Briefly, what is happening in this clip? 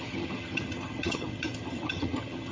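Front-loading washing machine tumbling a wash of jackets and jeans in sudsy water: a steady motor hum with many sharp clinks of the clothes' zips and buttons knocking against the drum and door glass.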